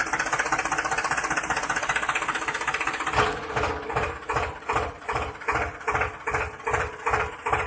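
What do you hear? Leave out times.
Tractor engine running steadily.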